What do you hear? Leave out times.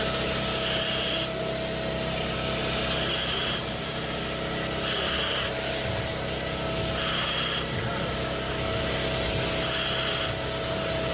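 Breathing through a firefighter's breathing-apparatus mask.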